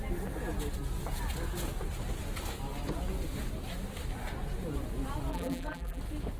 Hamburg Große Bergsstr. - fruit & veg. store, plastic bags
Altona, turkish fruits and vegetables store, outside market, sound of little plastic bags
Hamburg, Germany, 31 October 2009